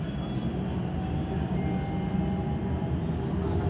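Siemens Inspiro metro train running along its track, heard from inside the car: a steady rumble of wheels and running gear. About halfway through, a thin high squeal comes in for a little over a second.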